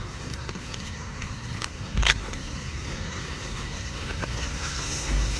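Rustling and crinkling as a padded protective garment with mesh panels is handled and turned over, with small scattered clicks and one short, loud rasp a little over one and a half seconds in.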